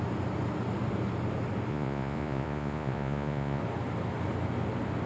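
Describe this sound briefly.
Steady low drone of a large merchant ship under way, an even rumble with a rushing hiss above it and no separate sounds.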